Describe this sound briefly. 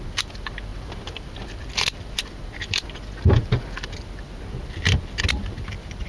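Kitchen scissors snipping through the belly and rib bones of a crucian carp.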